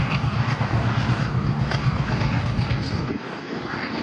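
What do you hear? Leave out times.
A pair of diesel locomotives passing.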